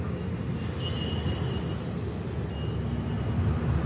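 Steady low rumble of passing vehicles, with a thin high-pitched squeal starting about a second in and a shorter one near the end.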